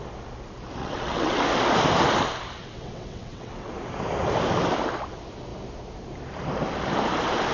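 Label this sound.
ocean waves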